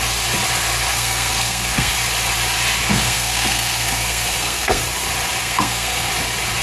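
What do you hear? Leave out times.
Chicken pieces with tomatoes and spices sizzling steadily in oil in a non-stick wok over a gas flame, stirred with a metal ladle.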